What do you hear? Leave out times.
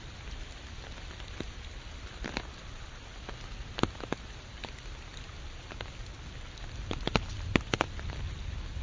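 Steady rain falling on an umbrella overhead and on the leaves and pavement around, a constant hiss dotted with irregular sharp taps of larger drops striking the umbrella.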